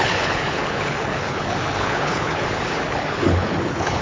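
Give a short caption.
Ice hockey game in a rink.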